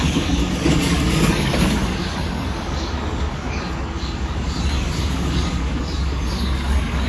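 Jet airliner passing overhead at a distance, a steady low rumble, with small birds chirping faintly.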